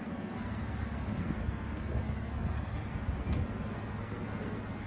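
Fire truck's diesel engine idling steadily, an even low hum.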